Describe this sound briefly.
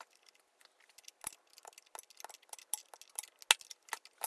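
Wrench and metal parts clinking and rattling as the mill's table-feed motor is bolted down onto its housing.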